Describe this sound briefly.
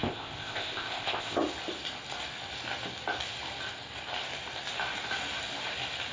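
Scrambled egg with chilli and spring onion sizzling in hot oil in an electric cooking pot, stirred with a spoon. A steady hiss, with the spoon knocking against the pot now and then.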